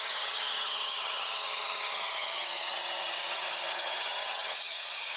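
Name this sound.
diesel truck engine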